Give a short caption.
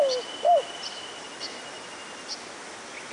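Spotted dove cooing.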